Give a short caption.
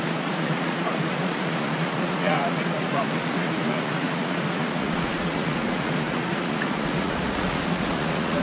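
Steady rushing of white water in the creek below the bridge.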